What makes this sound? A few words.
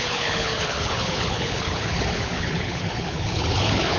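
truck engine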